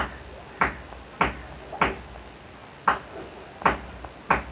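A faint series of seven short, sharp clicks, spaced about half a second to a second apart and slightly uneven.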